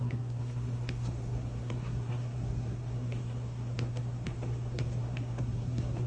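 Light, irregular ticks of a pen tip dabbing little dots onto glossy photo paper, over a steady low hum.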